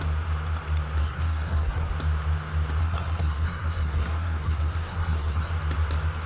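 Steady low electrical hum with faint, irregularly spaced clicks from working the computer's input devices while painting.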